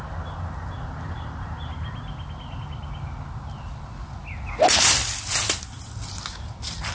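A golf driver swung at a teed ball on a hitting mat: a short swish, then one sharp crack of the clubface striking the ball about four and a half seconds in.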